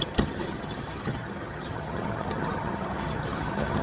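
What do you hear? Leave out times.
Kitchen cooking sounds.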